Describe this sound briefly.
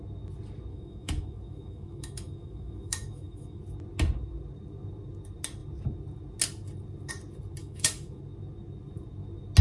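Handling sounds of avocado preparation on a wooden cutting board: a scattered series of short, sharp clicks and knocks.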